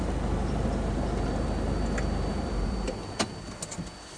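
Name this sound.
car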